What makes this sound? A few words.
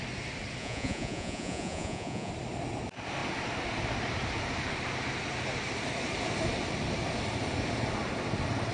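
ocean waves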